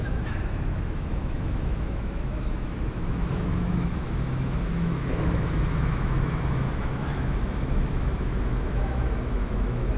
Xiangshan Dist., Hsinchu City - next to the railway
next to the railway, traffic sound, Under the elevated road, The train passes by, Binaural recordings, Sony PCM D100+ Soundman OKM II